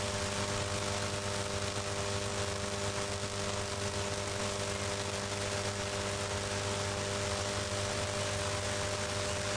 Umeå, Sörfors-kraftstation. Electricity in the rain.
Rain on the power station units